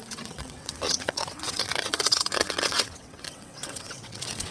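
Clear plastic bag of milkfish fry crinkling and crackling as hands work it in a basin of water, with a run of small crackles about one to three seconds in.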